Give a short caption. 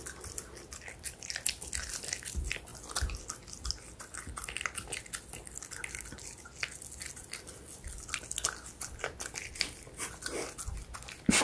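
Poodle eating soft dog cake off a ceramic plate: faint chewing, biting and licking with scattered small clicks.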